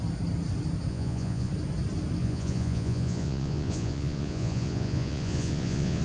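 Steady low rumble of background road traffic, with a few faint ticks.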